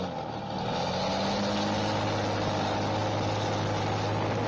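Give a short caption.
Diesel truck engine running hard under heavy throttle, dumping excess fuel to roll coal. Its steady drone drops away briefly a few times and climbs back up in pitch as the throttle comes back on.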